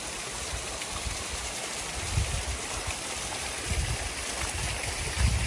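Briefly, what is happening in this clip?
Steady rushing of a tall waterfall and the stream below it, an even wash of water noise.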